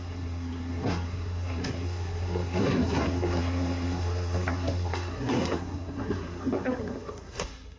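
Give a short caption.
Compact track loader's diesel engine running steadily while its bucket scrapes up and dumps brick pavers, with repeated knocks and clatter of the bricks.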